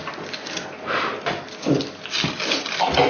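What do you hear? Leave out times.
A man with tetra spasticity biting and chewing a lahmacun, with irregular wet clicks and crackles from his mouth and the food.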